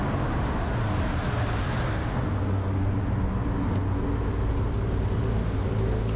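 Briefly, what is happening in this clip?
City street traffic heard from a bicycle: motor vehicles running close by over a continuous rumble.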